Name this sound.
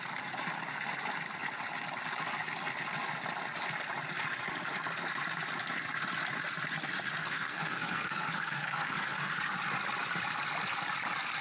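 spring water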